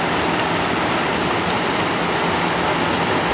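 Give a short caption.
Steady rushing and splashing of pond water churned by paddle-wheel aerators, with a faint low motor hum.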